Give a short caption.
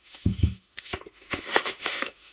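Rustling and crinkling of a kraft paper envelope being handled as a cling stamp is slid out of it, in short irregular crackles.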